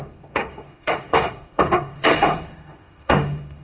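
Sheet metal plate and a steel pry bar knocking and clanking as the plate is worked into position against the panel: a string of sharp separate knocks, the loudest about two and a quarter seconds in, ringing briefly.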